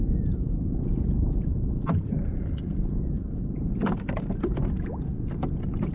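Two sharp knocks about two seconds apart, then lighter taps and clicks, as a sabiki line is handled in a small fishing boat, over a steady low rumble.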